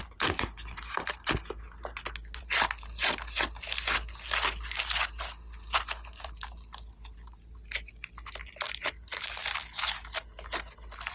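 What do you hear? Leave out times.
Glossy slime squeezed, stretched and folded by hand, giving rapid irregular sticky clicks and pops, with stretches of softer crackling in between.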